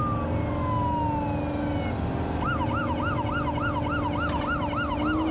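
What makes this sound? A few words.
siren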